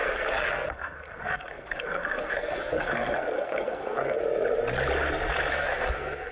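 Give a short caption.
Sea water rushing and gurgling around a submerged GoPro housing as it moves through the water.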